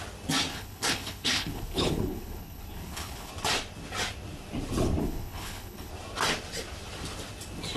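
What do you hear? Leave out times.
Scattered knocks and rustles of someone moving about a workshop and tearing sheets of paper towel off a wall-mounted roll, with a few sharp clicks spread through an otherwise quiet stretch.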